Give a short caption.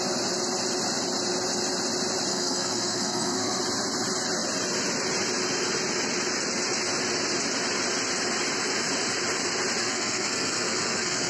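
Groundnut pod-separator machine running steadily, a constant mechanical noise with a faint steady hum, as groundnut plants are fed through its chain-and-sprocket stripping mechanism.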